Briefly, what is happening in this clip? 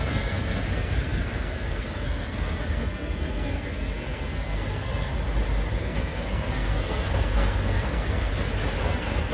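Freight train of autorack cars rolling past at speed.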